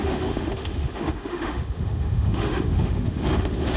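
Snowboard sliding and scraping over icy snow in a run of short scrapes, with wind rumbling on the microphone.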